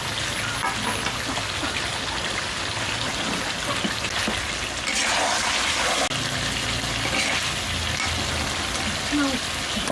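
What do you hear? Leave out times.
Spiced chicken pieces sizzling as they fry dry in an iron karahi, before any water is added. A few sharp metal clinks of a spoon on metal.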